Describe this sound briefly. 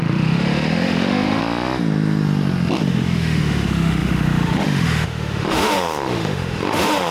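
Kawasaki KX250F four-stroke single-cylinder dirt bike engine through an FMF Factory 4.1 RCT slip-on exhaust. First it is ridden about, the pitch sweeping up and down.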